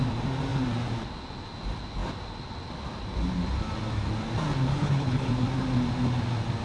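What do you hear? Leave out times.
Toyota GT86's flat-four boxer engine, fitted with an unequal-length header and one catalyst removed, running under load on a hub dyno. The revs climb and hold steady several times.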